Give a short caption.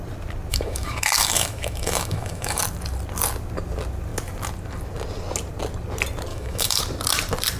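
Crisp, hollow pani puri shells crunching: bitten and chewed, and cracked open with fingers for filling.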